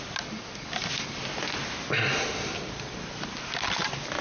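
Camera handling noise: scattered small clicks and knocks, with a short rustle about two seconds in.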